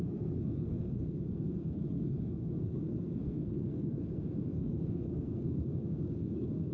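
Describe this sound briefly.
Steady low roar inside the cabin of a Boeing 737-700 in its climb after takeoff: the CFM56-7B turbofan engines under climb power mixed with the rush of air past the fuselage.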